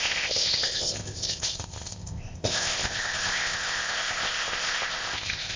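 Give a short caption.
Mustard oil crackling as it heats in a steel kadai.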